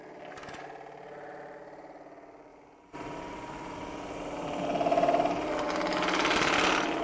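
Wood lathe running with an aluminum disc spinning on it, its motor giving a steady hum. About three seconds in, a louder rough rubbing noise starts suddenly as the spinning tool is pressed against the aluminum; it swells and then eases off near the end.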